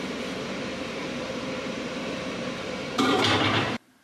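Kitchen room sound with steady low noise, then about three seconds in a brief loud clatter of dishes or cookware being handled at the counter.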